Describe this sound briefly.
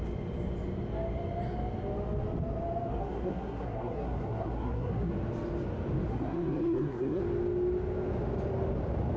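Keikyu New 1000 series electric train heard from inside the car while accelerating.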